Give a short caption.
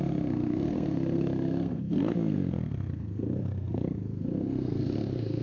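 Viar Cross X 200 trail motorcycle's single-cylinder engine heard from the rider's seat while riding a dirt track, its pitch rising and falling over and over as the throttle is opened and eased.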